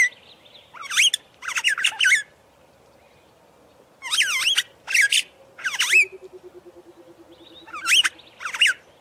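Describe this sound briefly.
Starling of the genus Aplonis calling: short, sharp, high-pitched notes given in quick bursts of two to five.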